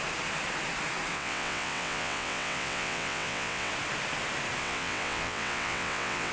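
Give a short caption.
A steady, even rushing noise without breaks, strongest in the mid and upper range, like water flowing hard.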